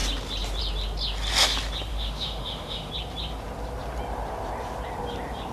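A bird chirping in a quick series of short, high notes, about five a second, which stops about three and a half seconds in. Two louder, sharper calls come out over it early on.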